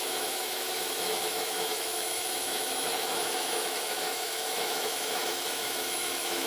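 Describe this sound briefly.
Cordless drill spinning a core bit that grinds a round hole into granite.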